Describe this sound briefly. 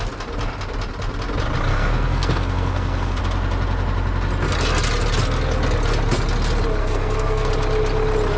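Tractor diesel engine running.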